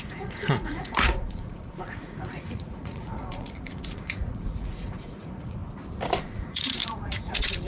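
Small metal clicks and rattles of a motorcycle lock cylinder and its keys being handled and worked, with one sharp click about a second in and a quick run of clicks near the end.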